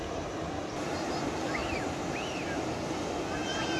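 Steady outdoor wind noise with faint distant voices.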